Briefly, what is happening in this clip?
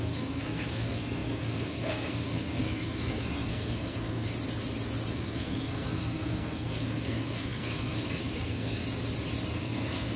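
Steady hissing noise with a low hum underneath, unchanging throughout, with a few faint ticks.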